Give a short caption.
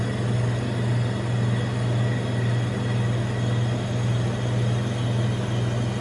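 Steady low hum of a rolled-ice-cream machine's refrigeration unit chilling the steel cold plate, wavering slightly in loudness.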